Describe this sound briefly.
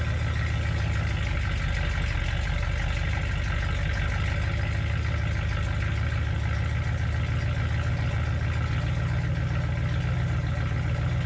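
1984 Dodge D150 pickup engine cold-started at 25 degrees after sitting for months.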